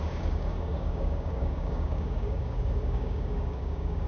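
Twin 7.4-litre (454 cu in) GM V8 inboard engines of a Sea Ray 330 Sundancer running slowly in gear, a steady low drone.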